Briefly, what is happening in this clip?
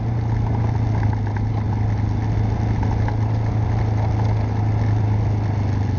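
Off-road vehicle engine running steadily while driving along a dirt trail, its pitch shifting up and down a couple of times as the revs change.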